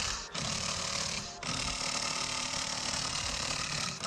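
Cordless impact wrench hammering on a car's wheel lug nuts. It runs in two bursts of under a second each, then about two and a half seconds without a break, with a brief stop near the end. The nuts are very tight, torqued down far too much.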